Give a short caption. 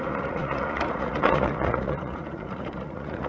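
O gauge three-rail model train running on its track, heard from inside a carriage: a steady rattling, whirring run of wheels on rails with scattered sharp clicks.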